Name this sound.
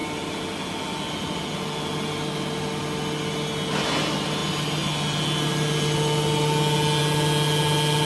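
hydraulic pump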